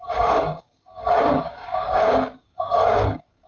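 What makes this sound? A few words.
breathing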